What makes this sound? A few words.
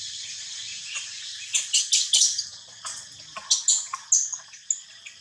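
leaf rustling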